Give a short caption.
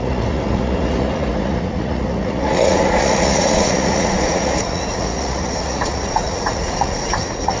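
A vehicle driving with snow chains fitted to its tyres, heard inside the cab as a steady rumble of engine, road and chains.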